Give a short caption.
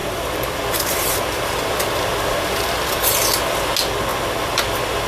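Spice shakers being handled and shaken over a glass bowl of meat: a few light clicks of caps and bottles, and two short hissing rattles of dry seasoning being shaken out, over a steady background hum.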